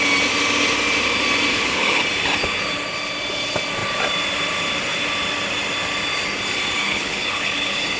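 Electric motor running steadily with a high whine, with a few small clicks near the middle.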